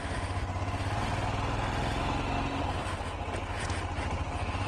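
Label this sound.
motorcycle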